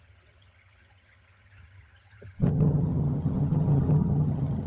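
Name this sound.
thunder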